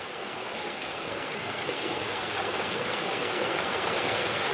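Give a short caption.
Rushing water of a river or stream.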